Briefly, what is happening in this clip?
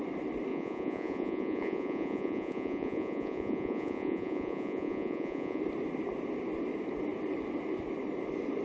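Whitewater rapids rushing steadily over boulders, loud and close to the water.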